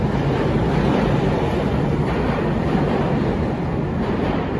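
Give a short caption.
Tobu 50050 series electric train departing from an underground platform: steady running noise as the cars slide past.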